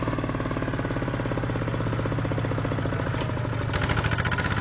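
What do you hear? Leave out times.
Kubota ZT155 single-cylinder diesel engine on a two-wheel walking tractor running under load as it drags a loaded trailer through deep mud. Its note shifts up and down a few times.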